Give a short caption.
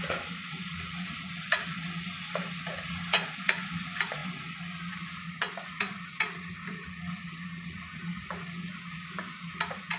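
Cucumber pieces sizzling steadily in hot oil in a non-stick wok.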